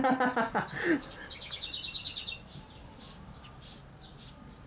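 Small songbirds singing: a rapid high trill lasting about a second, then short high chirps repeating every half second or so.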